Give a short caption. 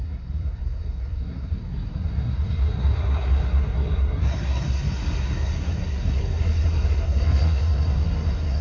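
A freight train's cars rumble steadily as they roll past.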